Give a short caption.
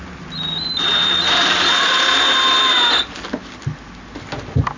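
Cordless drill with a socket bit driving a screw-in stud into the rubber sole of a hoof boot.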